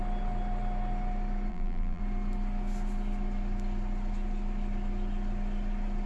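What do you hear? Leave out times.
Karosa B961E articulated city bus's diesel engine idling steadily with a constant whine, heard inside the passenger cabin while standing at a stop.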